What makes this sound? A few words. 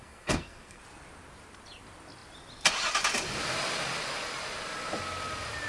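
car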